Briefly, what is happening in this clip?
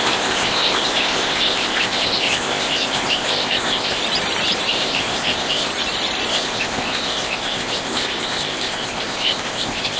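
A brood of young chickens peeping continuously, many short overlapping peeps, over a steady background hiss.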